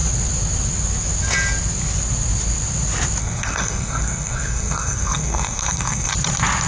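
Scattered light clicks and ticks of small metal parts being handled at a brush cutter's blade hub, starting about halfway through, over a steady high drone of crickets.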